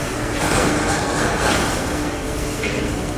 metro koto
juL : inside the metro station of pere lachaise, a koto player creating a contrasted ambience withe the surrounding casual sounds. time for a sharawadji effect...